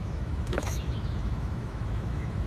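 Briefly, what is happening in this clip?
A male tortoise mating with a stone tortoise statue.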